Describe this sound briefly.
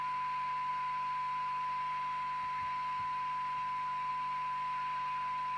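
Realistic TRC1001 CB radio's loudspeaker sounding a steady, single-pitched test tone over a hiss of receiver noise, received from a weak signal-generator signal while the receiver's transformer cores are tuned for maximum sensitivity.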